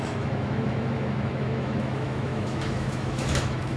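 Steady low hum of an MEI hydraulic elevator running, heard from inside the moving cab, with a few light knocks or rustles near the end.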